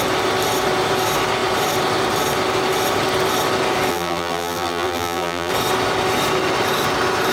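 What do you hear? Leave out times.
Brown & Sharpe 3A horizontal milling machine taking a roughing cut with a 4-inch helical slab milling cutter at about 100 RPM, shaving long chips off a block of Tyvar 88 plastic. The cutter makes a steady, evenly pulsing rasp over a steady hum from the machine.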